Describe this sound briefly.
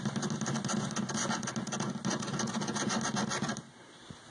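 Scratch-off lottery ticket being scratched with a small scratching tool.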